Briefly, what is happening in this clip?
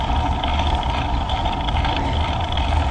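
Citroën Space Scooter rolling along a road: a steady rumble and hiss of wheels and wind on a handlebar-mounted camera.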